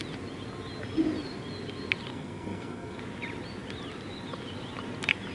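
Rabbit nibbling at a twig and a plastic mesh cage: a few faint sharp clicks and a soft knock about a second in, over a quiet background with faint high chirping.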